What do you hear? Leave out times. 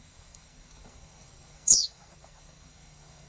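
Female white-eye (pleci) giving short, high calls, each sliding quickly downward.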